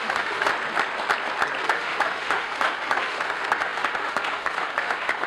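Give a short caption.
Audience applauding: many people clapping together, breaking out suddenly as a speech ends and keeping up at a steady level.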